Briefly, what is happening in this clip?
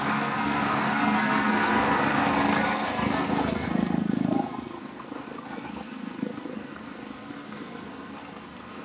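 Helicopter flying overhead.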